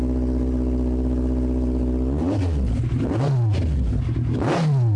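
Kawasaki Z1000's inline-four through a Two Brothers aftermarket exhaust, running steadily, then blipped three times, each rev rising and dropping back quickly, the last one about five seconds in the highest.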